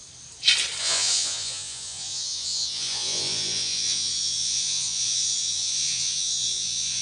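Water spraying from a garden hose onto potted seedlings: it starts suddenly about half a second in and then runs as a steady hiss.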